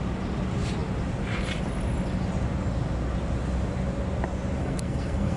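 Steady low rumble of city road traffic and engines, with no single event standing out.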